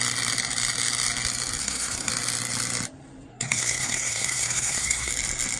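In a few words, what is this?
MIG welder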